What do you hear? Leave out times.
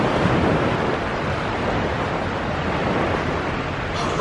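Small sea waves washing onto a pebble beach.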